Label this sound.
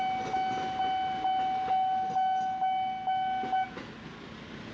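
level crossing bell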